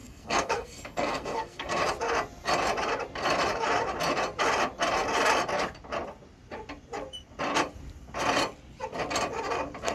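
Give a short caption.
Sawmill trolley's screw clamp being cranked by hand, giving repeated gritty metal-on-metal rasping strokes of uneven length.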